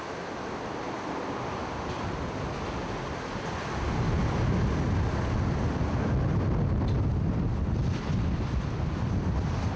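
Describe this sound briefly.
Hurricane wind and driving rain blowing steadily.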